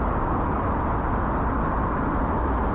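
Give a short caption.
Steady road-traffic noise, an even, continuous wash of passing vehicles with no single vehicle standing out.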